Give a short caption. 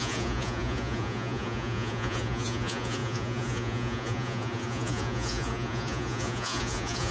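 Plastic wrapper crinkling as a pickle is handled.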